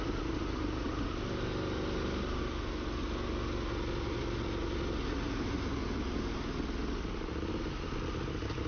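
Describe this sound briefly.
KTM 890 Duke's parallel-twin engine under way.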